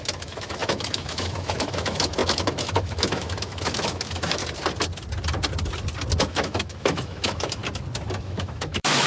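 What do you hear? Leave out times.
A heavy downpour of hail and rain, a steady rushing noise. After a short break, hailstones drum on a car's roof and windscreen, heard from inside the car as a dense run of sharp hits.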